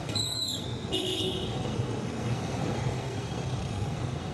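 Street traffic: engines of passing cars, trucks and motorcycles run steadily. A short high-pitched squeal comes under a second in, then a brief toot just after.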